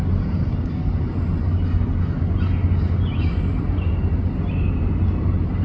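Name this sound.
golf shot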